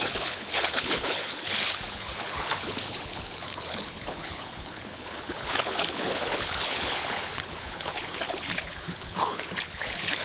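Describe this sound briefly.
Pool water splashing and sloshing, with irregular splashes over a steady wash of water noise.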